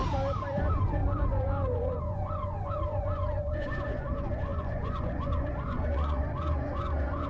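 An emergency vehicle siren sounding in fast rising-and-falling sweeps, about two to three a second, quickening a little about three and a half seconds in, with a steady lower tone held beneath it and a low rumble throughout.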